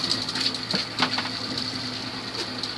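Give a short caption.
Trolling reels clicking and ratcheting in rapid, irregular runs as hooked fish are reeled in. Under them is the steady hum of idling outboard engines.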